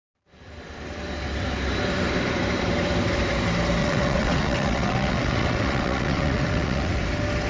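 Diesel engine of a CFR class 060-DA (LDE2100) diesel-electric locomotive, a Sulzer 12-cylinder unit, running with a steady low rumble and a steady hum. It fades in about half a second in, after a brief silence.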